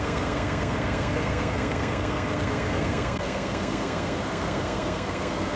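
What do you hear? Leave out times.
DE10 diesel-hydraulic locomotive's V12 diesel engine idling close by with a steady drone.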